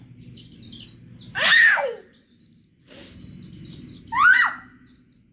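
Baby chicks peeping: a run of short, high cheeps, with two louder sliding squeals about two seconds and four and a half seconds in.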